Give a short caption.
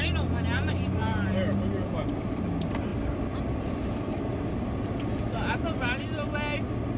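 Steady low hum and rumble of a car's engine and cabin, heard from inside the vehicle, with bits of quiet talk and voices now and then.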